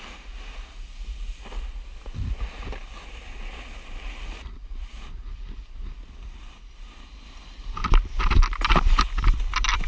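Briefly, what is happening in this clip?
Wind rumbling on the microphone, with the scrape of snowboards sliding on snow swelling and fading several times.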